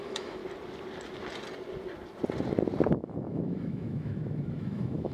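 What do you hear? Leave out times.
Mountain bike ridden fast down a dirt trail: wind on the camera microphone and tyres rolling over the dirt.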